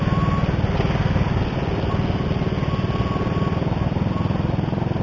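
Motorcycle engine running steadily at low road speed, heard close up from the rider's seat as a rapid low pulsing.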